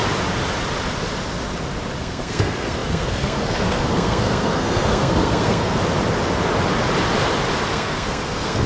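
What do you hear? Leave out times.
Surf breaking and washing up a black sand beach, with foam rushing in and draining back in a continuous, slowly swelling rush.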